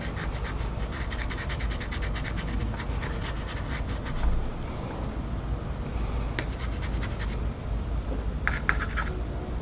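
Pastel pencil scratching on paper in quick repeated strokes through the first half, thinning out, then a few short separate strokes near the end.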